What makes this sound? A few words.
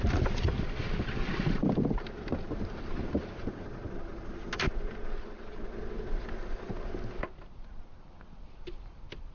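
tractor engine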